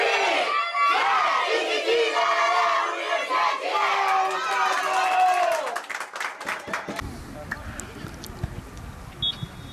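A team of young women footballers shouting and chanting together, many voices at once, then a burst of clapping about five and a half seconds in. After that only a quieter low outdoor rumble remains.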